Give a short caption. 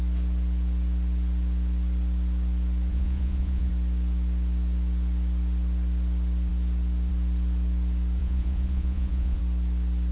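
Steady low electrical hum with fainter higher overtones, unchanging throughout; nothing else is heard.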